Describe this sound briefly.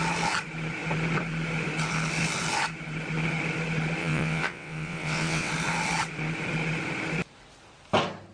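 Jointer running with a steady motor hum while branch halves are pushed over the spinning cutterhead again and again.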